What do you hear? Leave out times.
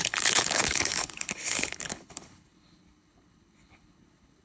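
A foil trading-card pack wrapper being torn open and crinkled.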